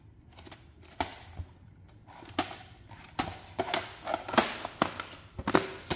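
Plastic VHS tape cases being handled: a string of irregular clicks and knocks, the loudest a little under four and a half seconds in.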